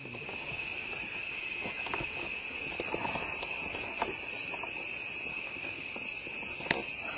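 Steady high-pitched drone of an insect chorus, with a few short sharp sounds scattered over it, the loudest about seven seconds in.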